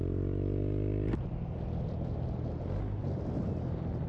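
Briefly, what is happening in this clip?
Motorcycle engine running steadily while riding, with rushing air noise.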